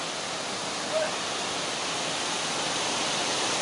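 Steady rush of water, an even hiss that grows slightly louder toward the end, with a brief faint sound about a second in.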